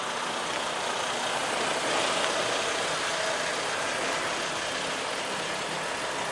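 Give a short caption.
A convoy of heavy trucks drives slowly past, engines and tyres running steadily.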